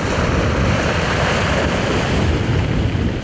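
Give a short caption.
Heavy surf breaking and washing onto a pebble beach in a steady roar of noise, with wind buffeting the microphone.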